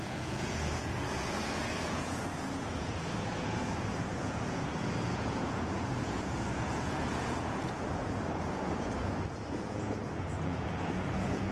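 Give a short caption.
Modernized Tatra trams running along street track amid passing road traffic.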